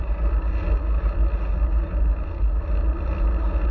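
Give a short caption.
Wind buffeting a bicycle-mounted GoPro Hero4's microphone while riding at speed: a steady, loud low rumble with rushing noise above it.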